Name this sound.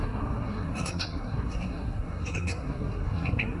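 bulbul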